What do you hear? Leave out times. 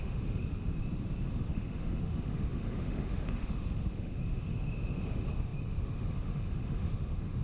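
KTM 950 Adventure's V-twin engine running as the bike rolls at low speed, revs rising and falling with the throttle.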